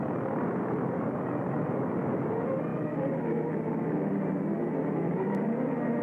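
Propeller aircraft engines droning steadily, with a faint low tone coming in over the last couple of seconds.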